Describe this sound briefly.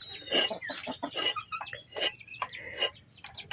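Chickens clucking in short, scattered calls, with high wavering chirps among them.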